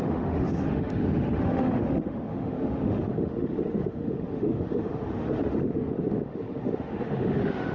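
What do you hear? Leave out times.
Bolliger & Mabillard stand-up roller coaster train running through its steel track layout: a continuous rumbling roar of wheels on steel rails with a rattling texture.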